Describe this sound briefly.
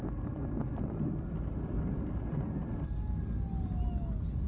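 Boeing 737 MAX 8 cabin noise: a loud, steady low rumble.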